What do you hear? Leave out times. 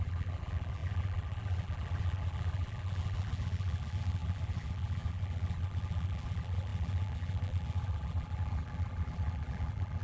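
Diesel freight locomotives, including a Conrail-painted EMD SD60I, working at full throttle to drag a heavy loaded coal train slowly up a grade. A steady deep engine rumble with a constant high whine over it.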